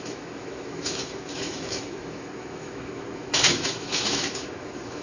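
Aluminium foil crinkling as hands turn and rub seasoning into whole raw lionfish on a foil-lined tray: a few short rustling bursts, the loudest pair about three to four seconds in.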